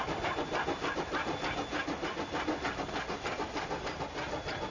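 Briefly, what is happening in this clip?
Queensland Railways C17 class 4-8-0 steam locomotive No. 974 passing while working steam.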